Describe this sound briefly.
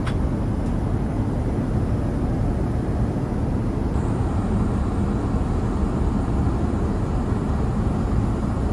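Airbus A350-900 cabin noise in flight: a steady, even rumble of airflow and engines.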